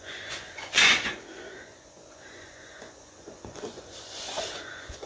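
Handling of a scrapbook album's paper pages and plastic sleeves: soft rustling and small clicks, with one sharp knock a little under a second in.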